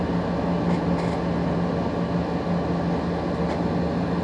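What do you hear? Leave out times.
Steady mechanical hum with a low drone and even hiss that does not change, like an appliance or ventilation unit running in a small room.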